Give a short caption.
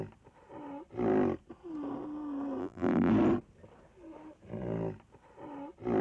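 Animal calls in several cut-together clips.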